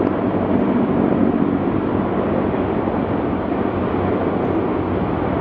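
A formation of large military helicopters flying past, with steady rotor and engine noise and a low, fast pulsing underneath.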